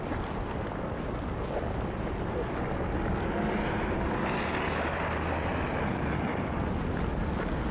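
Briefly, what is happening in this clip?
Vehicles passing on a snow-covered city street.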